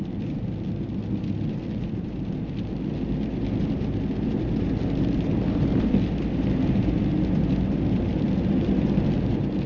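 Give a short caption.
Car on the move.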